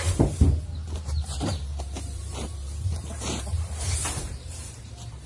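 Small rectangular hay bales being lifted and set one on top of another: dry hay rustling and crackling, with soft thuds as the bales land, loudest about half a second in.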